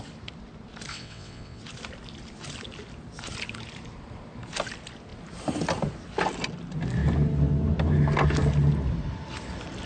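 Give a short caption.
Small fishing boat on a pond, with scattered sharp clicks and knocks of gear being handled aboard.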